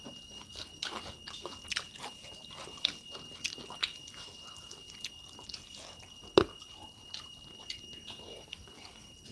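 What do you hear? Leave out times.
Close-miked chewing and biting of smoked duck meat eaten by hand, with scattered crunches and mouth clicks. A faint steady high-pitched whine sits under it.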